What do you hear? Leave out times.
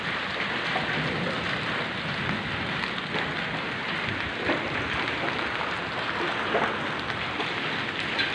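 Hailstorm with heavy rain: a dense, steady patter of rain and hailstones striking the ground, with many small sharp hits and a few louder ones standing out.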